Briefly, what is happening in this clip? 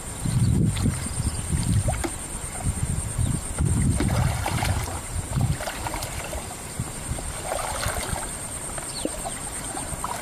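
Water sloshing and splashing as a person wades thigh-deep through a muddy pond.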